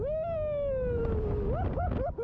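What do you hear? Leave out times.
Wind rushing over the microphone on a swinging booster thrill ride in motion, under a steady hum.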